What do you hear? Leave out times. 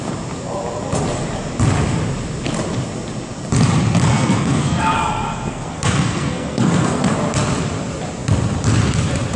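Basketballs bouncing irregularly on a hardwood gym floor.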